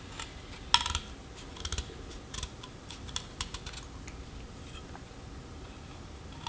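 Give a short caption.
Kitchen knife paring the thin brown inner skin off a shelled raw chestnut: faint, crisp clicks and short scrapes as the blade cuts through the skin, coming in irregular clusters.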